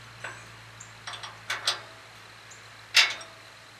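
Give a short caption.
Sharp metal clanks and knocks as steel parts of a hay rake are fitted and bolted together: a pair of knocks, one louder clank.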